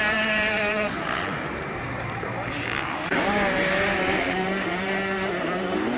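Motocross dirt bike engines revving hard. One climbs in pitch and is held high for about a second; a second loud burst of revs cuts in about three seconds in and holds to near the end.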